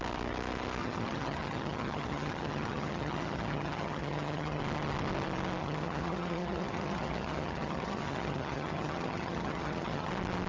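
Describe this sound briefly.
The racing Ford Falcon's V8 running hard under a loud rush of wind on the bumper-mounted microphone, recorded at its limit.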